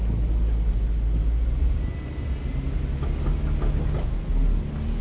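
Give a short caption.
A 4x4's engine running with a steady low rumble as the vehicle crawls slowly over a rocky trail.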